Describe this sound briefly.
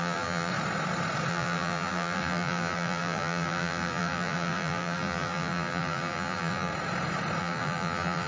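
Handheld butane gas torch burning steadily with a continuous hissing rush, its flame heating a copper refrigerator filter drier for brazing work.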